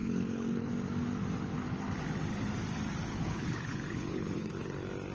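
A motor vehicle's engine running steadily, its pitch shifting a little about one and a half seconds in.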